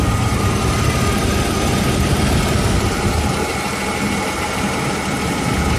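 Mercedes 190E 2.6 straight-six engine idling steadily, the bonnet open, running after a fresh automatic transmission fluid fill.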